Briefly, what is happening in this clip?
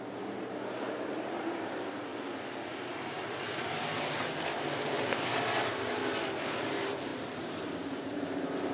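A pack of classic-class dirt-track race cars running at speed together, their engines blending into one steady drone.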